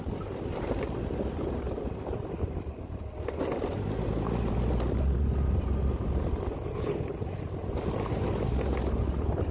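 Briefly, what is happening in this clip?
Wind buffeting the microphone over the rumble of a vehicle on the move along a rough road, swelling and easing in gusts.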